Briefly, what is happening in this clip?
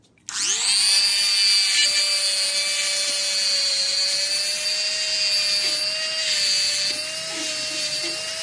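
A motor-driven wire wheel runs steadily while a rusty cast-iron vise body is pressed against it, scrubbing off rust.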